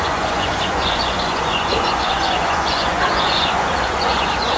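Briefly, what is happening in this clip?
Birds chirping and twittering in short, high calls over a steady background hiss, with a few sharp clicks.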